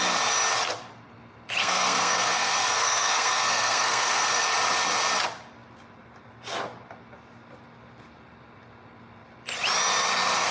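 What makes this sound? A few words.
drill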